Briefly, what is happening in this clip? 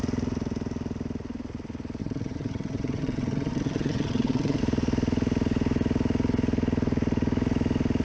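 Dirt bike engine heard from the bike itself, running at a steady cruising speed.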